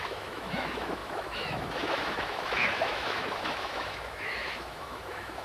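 Stream water rushing and splashing as a brown bear wades through the shallows, with a few short, high calls over the water noise.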